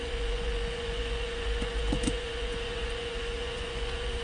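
Steady electrical whine from the recording chain: one constant mid-pitched tone over a low hum and hiss. A couple of faint soft clicks come about one and a half seconds in.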